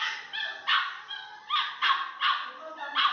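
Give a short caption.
Two pinschers, a tan puppy and a black adult, barking and yipping at each other in an aggressive face-off.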